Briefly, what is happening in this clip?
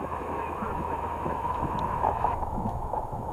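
Wind buffeting a camera microphone on a moving sportfishing boat, over the low hum of the boat's engines and rushing water, with indistinct crew voices now and then.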